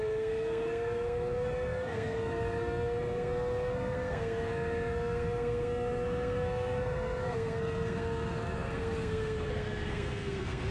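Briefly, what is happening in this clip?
Suzuki GSX-R600's inline-four engine at racing speed, heard from on board with wind rushing past.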